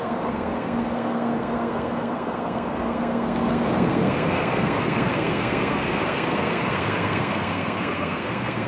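Tokaido Shinkansen train passing through the station at high speed: a loud, steady rush, with a tone that drops in pitch about three and a half seconds in as the train goes by.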